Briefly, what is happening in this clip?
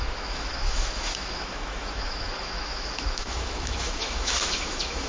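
An insect trilling steadily at one high pitch, breaking off briefly a few times, over crackling and snapping of grass and plant stems being trodden and picked by hand.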